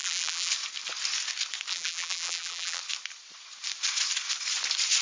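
Dense rustling and crackling that stops for about half a second midway.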